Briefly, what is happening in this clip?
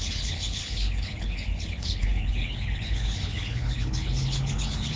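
Small birds chirping in the background over a steady low rumble.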